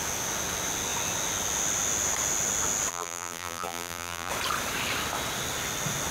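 Insects making a steady high-pitched drone, a little louder about two to three and a half seconds in, with a scatter of faint clicks and rustles about three to five seconds in.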